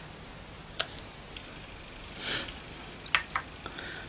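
A few faint clicks and taps from a clear acrylic stamp block being lifted off the card and handled on the desk: one about a second in, two close together a little past three seconds, with a brief soft noise between them. Otherwise near silence.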